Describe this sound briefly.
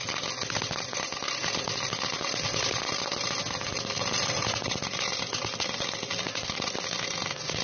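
Small 110-volt MIG welder with shielding gas laying a weld on exhaust pipe tubing.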